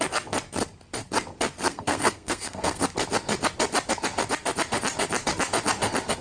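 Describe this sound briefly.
Leatherman Blast multi-tool's folding saw blade cutting through a scrap wood board in rapid back-and-forth strokes.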